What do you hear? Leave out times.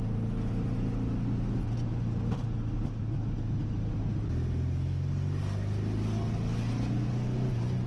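1970 Volkswagen Beetle's air-cooled flat-four engine running under way, heard from inside the cabin.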